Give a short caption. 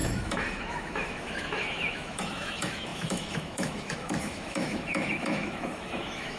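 Town ambience with birds chirping now and then.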